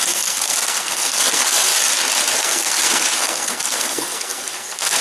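Packing paper rustling and crumpling as parts are unwrapped, a continuous crackle that eases off about four seconds in and picks up again near the end.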